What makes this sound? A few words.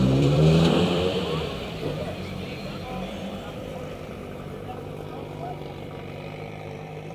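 car engine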